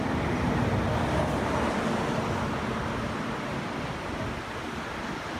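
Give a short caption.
Steady rushing of a rain-swollen, muddy river.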